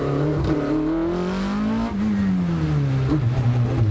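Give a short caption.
Onboard sound of an open-cockpit racing sports car's engine, revving up and dropping back again and again as the car accelerates, brakes and changes gear through a slalom course.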